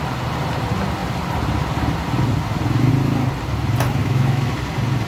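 Low, steady rumble of a running engine that swells a little in the middle, with one sharp click about three and a half seconds in.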